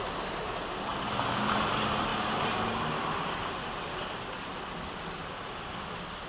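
Street traffic noise, with a motor vehicle passing about one and a half seconds in: its low engine hum rises and then fades.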